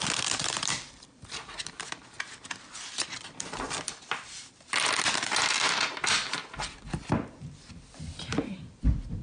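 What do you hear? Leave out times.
Tarot deck being riffle-shuffled by hand.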